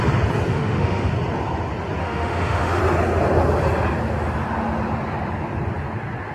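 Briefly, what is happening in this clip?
Boeing 737 jet airliner flying low overhead on landing approach, gear down.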